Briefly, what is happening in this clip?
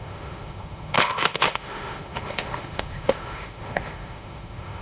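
Sharp plastic clacks and pops of a foam dart blaster.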